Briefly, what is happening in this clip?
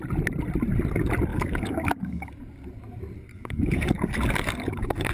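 Scuba diver's regulator breathing, heard underwater.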